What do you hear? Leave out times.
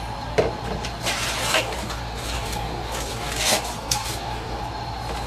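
Trading card boxes and packs being handled and opened: a few sharp clicks and crinkling rustles of packaging.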